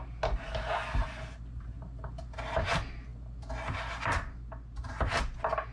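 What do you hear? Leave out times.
Chef's knife dicing a peeled turnip into small cubes on a wooden cutting board.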